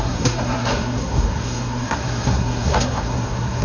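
A few scattered light clicks and taps as hands handle a recessed ceiling light's metal trim ring and bulb, over a steady low hum.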